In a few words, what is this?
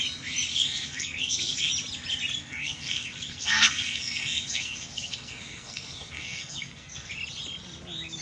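birds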